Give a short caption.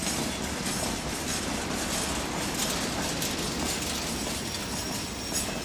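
Freight wagons of a long train rolling past close by, their steel wheels clicking over rail joints over a continuous rumble.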